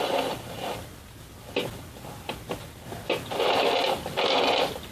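Baking paper rustling and crinkling under hands pressing a sponge cake layer down into a metal cake ring. The rustling comes in a few short spells, the longest about two-thirds of the way in and near the end, with a couple of light taps between.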